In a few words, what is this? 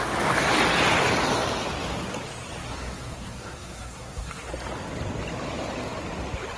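waves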